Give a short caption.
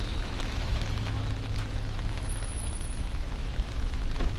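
Rainy city street: a steady wet hiss of rain and passing traffic on wet pavement, with a heavy low rumble underneath and scattered light crackles.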